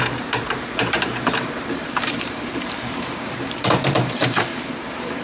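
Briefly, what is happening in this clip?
Small irregular clicks and taps of a screwdriver working a screw out of an inkjet printer's plastic frame.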